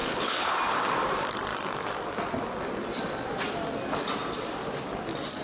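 Fencing hall ambience: a few sharp metallic clicks, each with a short high ring, of steel blades touching, over a low hall murmur, with a brief noisy burst about half a second in.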